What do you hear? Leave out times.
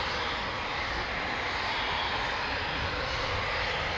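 Eurofighter Typhoon's twin EJ200 turbofan engines whining and hissing at taxi power as the jet rolls along. The sound holds steady in loudness, its tone slowly sweeping up and down as the aircraft moves.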